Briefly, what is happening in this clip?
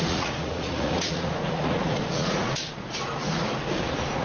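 Factory production-line noise: a steady machine hum with frequent sharp knocks and clanks of metal being worked, at irregular intervals throughout.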